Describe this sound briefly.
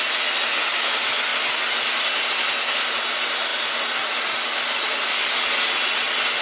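Metal lathe running steadily, turning a sheet-metal Lily vortex impeller held in its chuck: an even, unbroken whirring noise over a constant low hum.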